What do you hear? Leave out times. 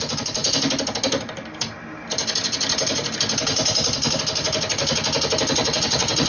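A wood lathe spinning a dry bowl blank, believed to be carrot wood, while a hand-held turning tool cuts it, giving a continuous rough cutting noise. The cut stops for a moment several times as the tool is lifted from the wood.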